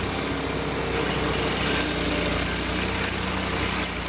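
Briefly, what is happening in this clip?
Vermeer SC252 stump grinder's Kohler 27 hp V-twin engine running steadily and loudly, while the cutter wheel grinds a tree stump into chips. The grinding noise eases briefly a couple of times as the wheel sweeps across the stump.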